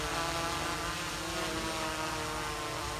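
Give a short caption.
Quadcopter drone hovering overhead, its propellers giving a steady buzzing whine of several tones whose pitch wavers slightly as the motors adjust. It is a little louder.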